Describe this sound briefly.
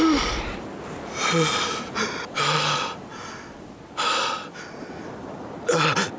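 A man gasps loudly with a voiced, drawn-out intake of breath.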